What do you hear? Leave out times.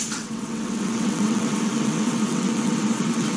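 Electric arc welder striking short tack welds on thin sheet steel.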